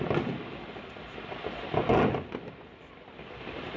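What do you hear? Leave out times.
Fireworks display.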